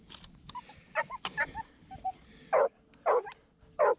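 Leashed hunting hounds yelping and whining in short calls, with three loud yelps in the second half, excited and straining after a hare they have sighted.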